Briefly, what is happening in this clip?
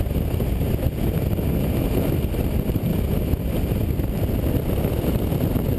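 KTM 990 motorcycle cruising at steady road speed, its engine running under a continuous rush of wind over the helmet-mounted microphone.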